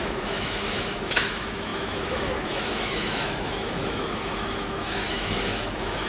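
XKNC-100GL CNC lathe and RT03 loading robot cell running: a steady machine hum with a faint steady tone, broken by several short hisses of compressed air from the pneumatic gripper. A sharp clack stands out about a second in, and a smaller one comes near the end.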